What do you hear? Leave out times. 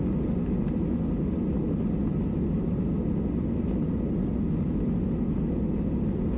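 Jet airliner cabin noise while the aircraft taxis on the ground: a steady, even low rumble from the idling engines and airframe, with no spool-up to takeoff power.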